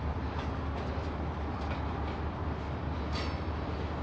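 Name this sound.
freight train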